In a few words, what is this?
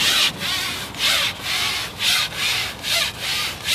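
fishing pole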